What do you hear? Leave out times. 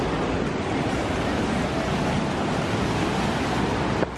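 Whitewater cascade of a mountain creek rushing steadily over rocks below a footbridge, loud and even.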